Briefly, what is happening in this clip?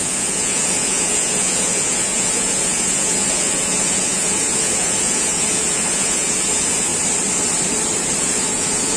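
Continuous induction bright annealing machine for stainless steel flexible hose running: steady machine noise with a constant high hiss.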